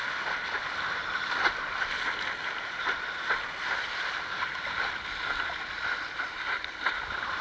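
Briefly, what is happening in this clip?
Water rushing and splashing along the hull of a Fanatic Ultra Cat windsurfing longboard under sail: a steady wash broken by frequent small splashes.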